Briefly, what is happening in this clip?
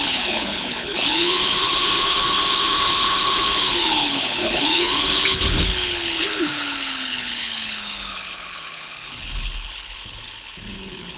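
Handheld power drill boring through a steel floor plate.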